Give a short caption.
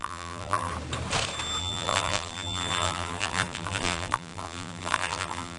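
Guinea pigs gnawing and crunching on a raw carrot, with many irregular crisp bites, and rustling of bedding as they shift about.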